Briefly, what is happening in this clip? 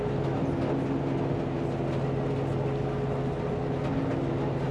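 Passenger ship's engine droning steadily as the boat cruises, heard from the deck.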